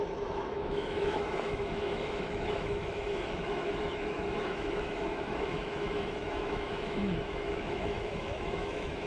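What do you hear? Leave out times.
Mountain bike rolling steadily along asphalt: a constant hum from the tyres on the road surface, with wind rushing over the microphone.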